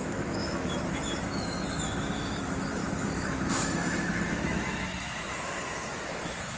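Street traffic at a busy road junction: motorcycle and vehicle engines running, with a steady low engine hum under general road noise.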